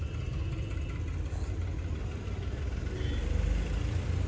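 Tractor engine idling, a steady low rumble.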